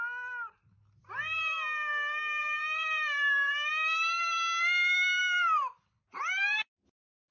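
A cat yowling at another cat in a standoff. It gives a short call, then one long drawn-out yowl of about four seconds that wavers in pitch, then a brief rising call.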